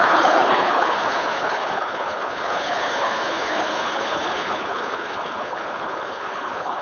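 Street traffic with a vehicle passing close, loudest about half a second in and then dying away into steady traffic noise.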